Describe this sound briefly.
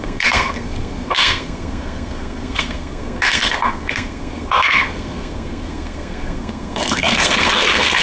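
A few sharp crackles and clicks of plastic bottles being handled.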